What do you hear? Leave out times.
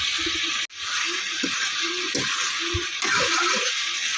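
Chicken in masala sizzling in a steel kadai as a steel ladle stirs it.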